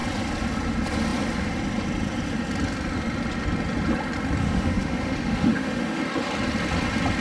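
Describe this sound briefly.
A steady engine drone: an unchanging hum of many evenly pitched tones over a low rumble, with a couple of brief ticks.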